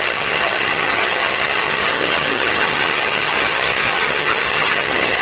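Steam locomotives standing with steam escaping, a steady hiss from their cylinder drain cocks and valves that goes on without a break.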